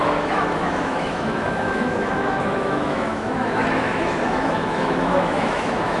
general ambient of Shangai train station